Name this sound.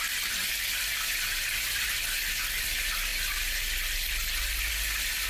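shower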